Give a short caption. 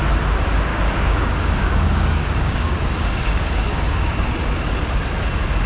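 Tractor engine running steadily at a slow driving pace, a continuous low rumble with a faint high whine over it.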